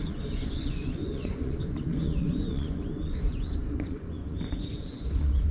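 Small birds chirping and warbling in quick up-and-down notes, over a steady low rumble that grows louder about four and a half seconds in.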